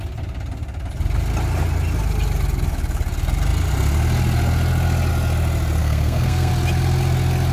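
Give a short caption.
John Deere 5045D's three-cylinder diesel engine running steadily as the tractor pulls a fully loaded soil trailer.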